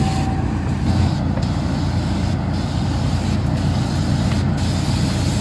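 Engine-driven pressure sprayer pump running steadily, with the hiss of the spray nozzle misting grape bunches, the hiss dropping briefly several times as the spray is let off. A sharp click near the end.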